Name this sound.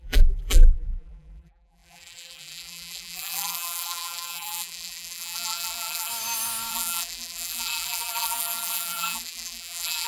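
rotary tool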